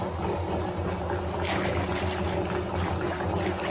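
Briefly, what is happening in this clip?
Water running into a bathtub.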